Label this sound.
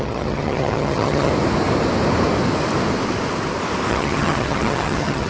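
ocean waves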